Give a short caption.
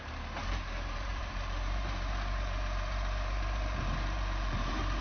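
Bucher side-loader garbage truck running, its diesel engine heavy and steady.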